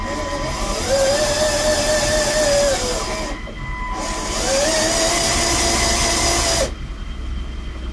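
LEGO Power Functions electric motor whining in two runs of about three and two seconds, its pitch rising as it speeds up and sinking as it slows; the second run cuts off abruptly about six and a half seconds in.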